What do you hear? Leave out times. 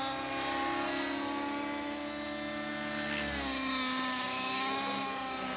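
Align T-Rex 700N nitro RC helicopter in flight: its glow engine and rotor blades run at high speed, the pitch swinging up and down over and over as it manoeuvres.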